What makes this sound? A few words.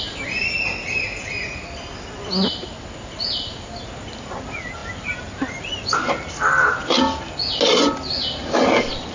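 spatula and wok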